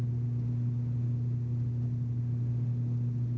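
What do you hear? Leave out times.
ATR 72-600 turboprop engine and six-bladed propeller at takeoff power, heard from inside the cabin beside the engine. It is a loud, steady, deep propeller drone with a strong low hum and a higher overtone.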